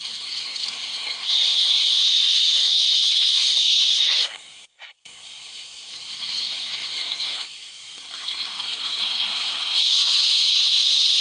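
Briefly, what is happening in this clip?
A scuba diver breathing through a regulator, heard underwater.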